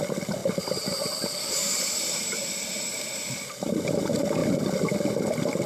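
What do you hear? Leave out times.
Scuba diver breathing through a regulator underwater.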